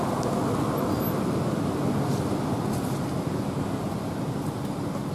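Steady low rumbling noise outdoors, like wind buffeting the microphone.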